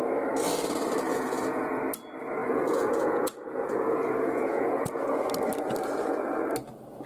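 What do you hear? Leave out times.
Receiver hiss and static from a Yaesu FT-450D transceiver's speaker on the 11 m band in USB.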